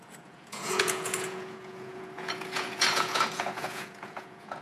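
Handling noise from a DRO linear scale in its aluminium housing being picked up and positioned against a steel bar: scattered small clicks, light knocks and rustling, busiest about a second in and again around three seconds, with a faint steady hum underneath.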